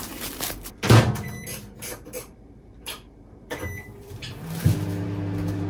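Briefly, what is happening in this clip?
Plastic cling wrap and its box being handled.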